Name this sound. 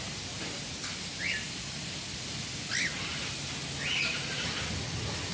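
cockatiel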